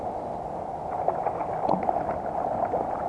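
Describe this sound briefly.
Steady rush of a shallow river flowing over stones.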